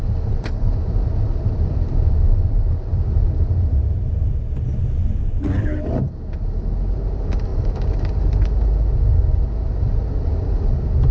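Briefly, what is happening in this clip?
Steady low rumble inside a car's cabin while driving on wet roads.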